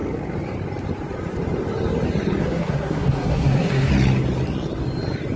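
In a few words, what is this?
road traffic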